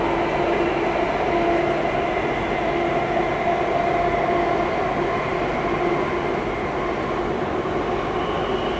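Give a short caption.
Singapore MRT Circle Line train running through a tunnel between stations, heard from inside the carriage.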